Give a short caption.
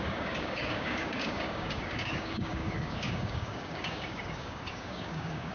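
Level-crossing barrier arms of an FS 64 crossing lowering.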